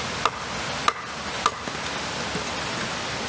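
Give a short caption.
Steady rushing of running water, with sharp cracks of wood breaking.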